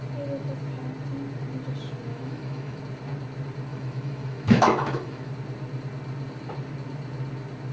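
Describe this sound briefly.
A steady low hum throughout.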